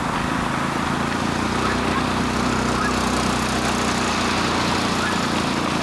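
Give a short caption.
Stels ATV 300 quad bike's engine heard from a distance as it approaches: a steady drone that slowly grows louder.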